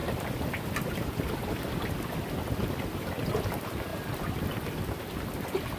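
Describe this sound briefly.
Wind rumbling on the microphone, with lake water lapping against the shore in small, irregular splashes.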